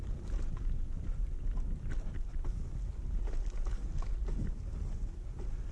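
Wind buffeting the microphone in a loud, steady low rumble, with scattered short clicks and rustles over it.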